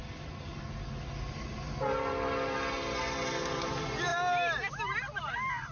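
Freight locomotive air horn sounding one long blast of several notes at once, starting about two seconds in and lasting nearly three seconds, over a steady low rumble of the passing train.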